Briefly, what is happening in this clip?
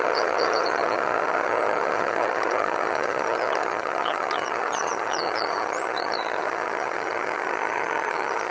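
Steady jet engine noise from a heavy wide-body airliner, slowly fading, with small birds chirping faintly a few times over it.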